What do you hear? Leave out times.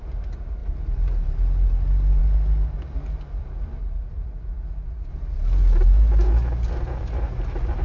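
Car driving at expressway speed: a steady low road-and-engine rumble with a shifting engine pitch, swelling louder several times.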